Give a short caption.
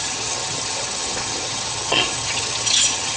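Scattered sharp metallic clicks and clinks of a Zyliss garlic crusher being loaded with unpeeled cloves, squeezed and scraped with a wooden spoon against a steel pot, over a faint steady sizzle of onions frying in the pot.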